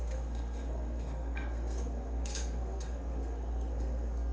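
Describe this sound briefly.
Knife and fork clicking and scraping against a ceramic plate while cutting food, a scattering of short irregular clicks over a steady low hum.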